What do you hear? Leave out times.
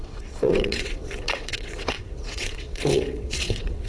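An aerosol spray-paint can gives several short hisses of paint onto the train's metal side.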